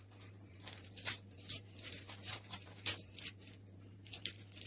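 Scattered light clicks and rustles of plastic surprise-egg capsules and their wrappers being handled, over a steady low hum.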